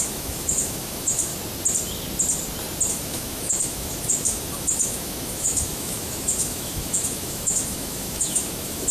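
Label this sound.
small animal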